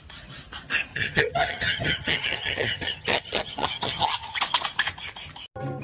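Laughter in quick, rapid bursts, cut off abruptly near the end.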